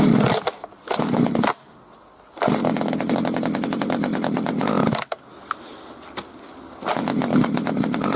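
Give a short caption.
Hitachi two-stroke chainsaw engine catching and dying again and again.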